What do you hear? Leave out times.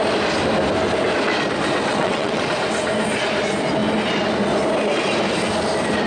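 Double-stack intermodal container train's well cars rolling past at track side: a steady, loud rumble and clatter of steel wheels on rail.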